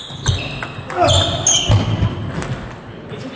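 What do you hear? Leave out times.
Table tennis balls being struck by rackets and bouncing on tables in irregular rallies: a steady patter of sharp clicks and high pings, with a few heavier thumps.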